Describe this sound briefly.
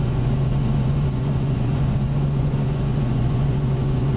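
Robinson R44 Raven II helicopter in flight, heard from inside the cockpit: its six-cylinder Lycoming IO-540 piston engine and rotors make a loud, steady drone with a constant low hum that does not change.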